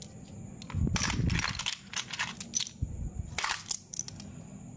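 Coins being handled and knocked together: a rapid cluster of sharp clicks and clinks about a second in, then scattered clicks and a shorter cluster past the middle.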